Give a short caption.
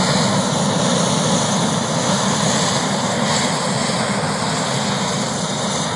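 A hot-air balloon's propane burner firing in one long, steady rush, heating the envelope to lift a heavily loaded basket off the ground.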